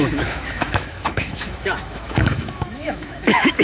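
Football being kicked on artificial turf: a few sharp thuds of the ball, the loudest about two and a half seconds in. Men's short shouts come near the end.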